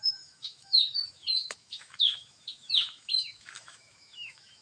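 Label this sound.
birds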